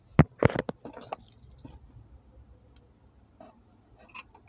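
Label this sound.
door lock actuator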